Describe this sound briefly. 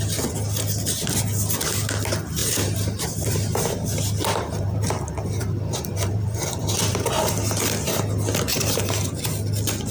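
A cardboard product box being opened by hand: scattered tearing, scraping and rubbing of cardboard.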